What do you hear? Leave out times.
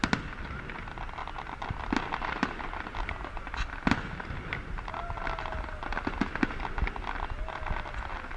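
Aerial fireworks display: a continuous run of shell bursts and crackle.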